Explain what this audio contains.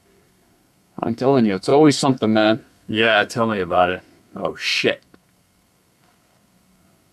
Sound effects > Human sounds and actions
Henchman #1 Voice Lines
Send us what you use it in! We'd love to see your work. Check it out here!